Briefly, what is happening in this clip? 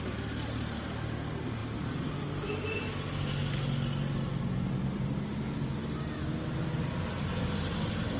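Small classic Fiat 600-family cars, among them a Fiat 600 Multipla, passing one after another with their small engines running steadily.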